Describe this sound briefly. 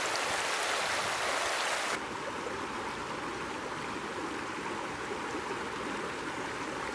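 Shallow creek running over gravel and logs: a steady wash of flowing water.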